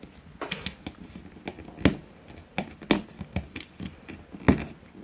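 Fingernails picking and scratching at the stuck-on protective covering of a mirror, a string of irregular small clicks and scrapes as it refuses to lift.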